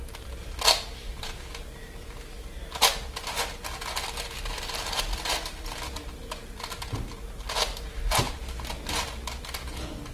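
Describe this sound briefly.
Paper being crumpled, folded and rustled in the hands: a long irregular stream of small crackles and rustles with a few sharper clicks.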